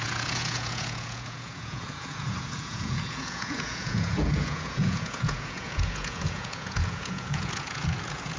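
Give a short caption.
HO-scale model train running on sectional track: a low steady hum from the motor and power pack under fine clicking and rattling from the wheels and rail joints.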